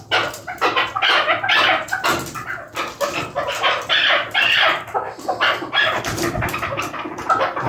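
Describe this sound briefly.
Caged chukar partridges calling: a fast, rapid string of repeated notes that keeps going.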